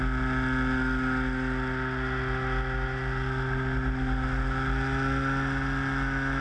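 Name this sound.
RC plane motor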